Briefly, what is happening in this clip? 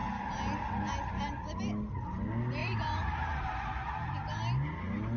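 Nissan 350Z with an automatic gearbox drifting in figure eights, heard from inside the cabin.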